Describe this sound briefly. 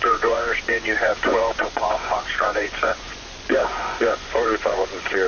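A voice talking over the spacewalk's radio link, thin and band-limited like a radio transmission.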